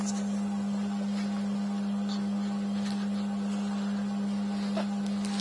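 A steady electrical hum, one unchanging low tone. Near the end, a short wavering vocal sound cuts across it.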